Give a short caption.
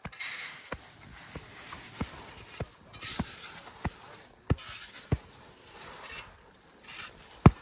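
An avalanche shovel blade laid on top of an isolated snow column, tapped by hand in a compression test.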